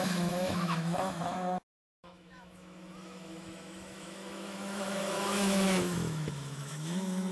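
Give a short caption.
Hillclimb race cars driven flat out one after another, their engines revving hard and dropping in pitch at each gear change or lift for a bend. The sound swells loud as each car passes and fades as it climbs away.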